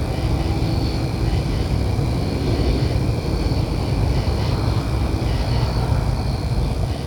Soundscapes > Nature
A blend between nature and artificial industry. I used the sounds from my fish tank filter and a pond outside near the road. I included fade in and fade out effects to make the looping ease in. I also made the hum of the fish tank filter cater towards the left headphone channel. I wanted the sound to come off as uncanny and anxious. I am a beginner so it is probably not perfect but I hope you enjoy it anyways :)